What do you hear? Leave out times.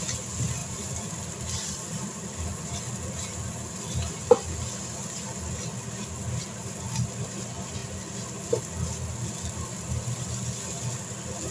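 Fried rice sizzling in a nonstick frying pan as it is stirred and tossed with a plastic spatula.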